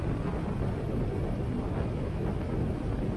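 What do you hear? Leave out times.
Harley-Davidson Sportster 883's air-cooled V-twin running at road speed.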